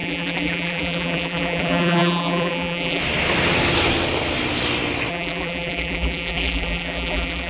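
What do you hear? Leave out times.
Diesel farm tractor engine running and revving up and down under load as its front loader pushes into a pile of bricks.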